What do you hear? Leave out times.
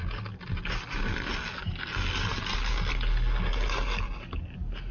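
Chewing a mouthful of burger.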